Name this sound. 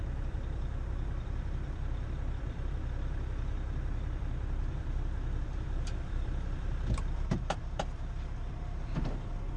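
truck engine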